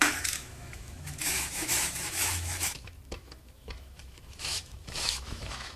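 Raw green mango scraped over a stainless-steel box grater in rasping strokes, quick and continuous at first, then a few slower separate strokes.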